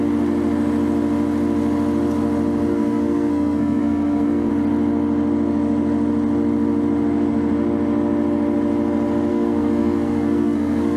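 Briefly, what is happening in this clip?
Walker riding mower's engine running at a steady, unchanging speed while mowing, a constant engine drone.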